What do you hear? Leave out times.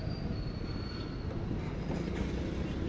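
Steady wind noise on the microphone and road noise from a moving scooter.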